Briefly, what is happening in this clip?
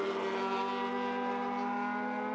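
MotoGP race bike engine running at high revs, its note falling slowly in pitch and fading as it pulls away.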